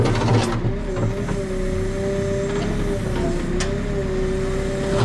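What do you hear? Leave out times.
Backhoe loader's diesel engine running steadily, with a whine that wavers slightly in pitch over a low rumble and a few knocks.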